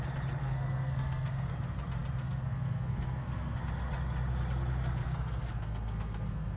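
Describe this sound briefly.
Caterpillar diesel engine of a 1986 Ford LTL 9000 truck running steadily under way, heard from inside the cab.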